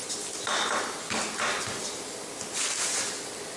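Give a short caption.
A round biscuit cutter knocking and tapping against the pastry mat and countertop as biscuits are cut from the dough.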